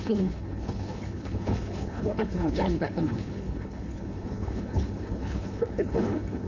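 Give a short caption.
Indistinct voices come and go over a steady low hum, with a few sharp clicks.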